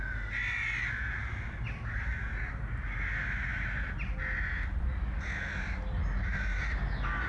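A bird calling over and over, about one call a second, over a steady low background rumble.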